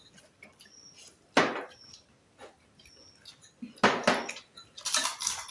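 Tableware clinking and knocking during a meal: ceramic plates and metal serving spoons tapped and set down, a few separate sharp knocks with short high-pitched rings.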